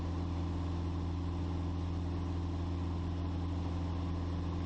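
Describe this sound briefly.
Steady drone of a single-engine light plane's engine and propeller heard inside the cabin in cruise.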